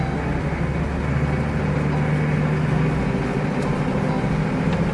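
Four-wheel-drive vehicle driving along a dirt track: a steady low engine hum under continuous road and tyre noise.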